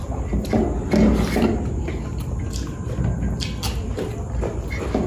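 Two people eating fried rice by hand from steel plates. Fingers rub and scrape against the metal, with faint chewing and small mouth clicks. There are scattered soft clicks, a few a little louder about half a second in.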